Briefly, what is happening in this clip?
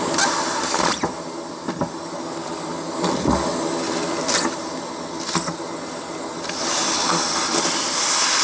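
Plastic wrappers and paper crinkling in short bursts.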